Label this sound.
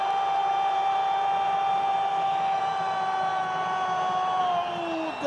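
commentator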